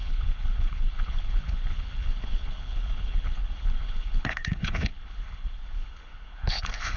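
Rumbling and bumping of a GoPro camera strapped to a trotting small dog's back, jostled with each stride. About four seconds in comes a quick cluster of light jingling clicks, and a single sharp click follows near the end.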